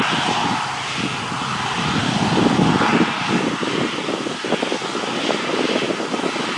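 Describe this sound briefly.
New Holland CX8040 combine harvester running as it cuts wheat.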